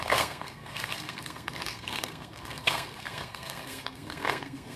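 Plastic courier packet being torn and crinkled by hand, with a paper sheet rustling as it is pulled out. The rustling is irregular, with three louder crackles: just after the start, near three seconds in and about four and a half seconds in.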